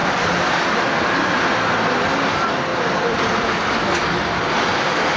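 Steady mechanical rumble of a running fairground ride, with a faint low hum underneath.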